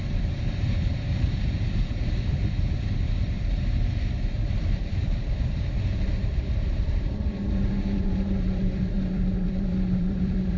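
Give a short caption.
A motor vehicle's engine running at a steady pitch under heavy wind noise on the action camera's microphone.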